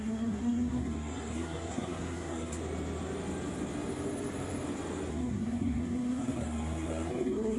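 Cummins Westport ISC-280 engine and ZF Ecomat automatic transmission of a 2001 New Flyer D40LF city bus, heard from inside the passenger cabin while the bus is under way. The engine note climbs and eases off, then about three-quarters of the way through it steps down in pitch and starts climbing again, over steady road rumble.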